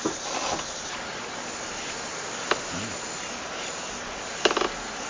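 Steady high outdoor hiss with a few light clicks of tableware: a single click a little before three seconds in and a quick cluster of clicks near the end.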